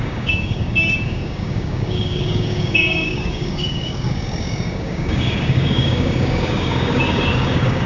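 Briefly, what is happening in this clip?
Road traffic noise: a steady rumble of passing vehicles with short car and motorbike horn toots sounding again and again.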